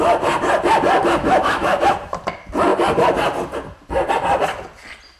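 A short length of dry cane rubbed hard back and forth against the wooden workbench in quick strokes, about five a second, giving a rasping, sawing scrape with a hollow ring. It comes in three runs with two brief pauses.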